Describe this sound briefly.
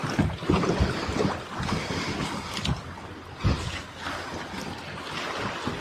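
Wind buffeting the microphone over rushing river water, with scattered knocks and rattles of gear being handled in an aluminum jon boat.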